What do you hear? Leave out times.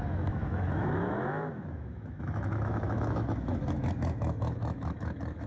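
Car V8 engines revving hard at a street burnout, the pitch climbing and falling again and again.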